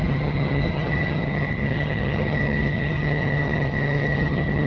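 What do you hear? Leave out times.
F-16 fighter jet's turbofan engine running while the jet taxis.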